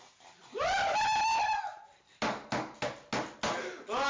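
A high-pitched shriek held for about a second, then a quick run of about eight hand claps, some five a second, with a voice starting up near the end.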